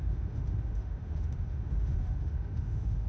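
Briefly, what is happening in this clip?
Steady low rumble of a car driving, heard from inside the cabin: road and engine noise, with faint, quick, evenly spaced ticking high up.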